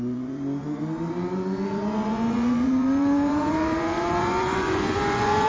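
Kawasaki ZX-6R 636 sport bike's inline-four engine pulling hard in one gear, its pitch rising steadily for about six seconds with no gear change, over wind rush.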